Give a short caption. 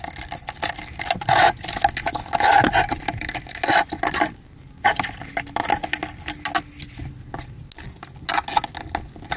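Plastic tabs of a Ford Focus mk2 instrument cluster housing being prised apart with a small screwdriver to free the circuit board. Irregular clicks, snaps and light rattles of hard plastic.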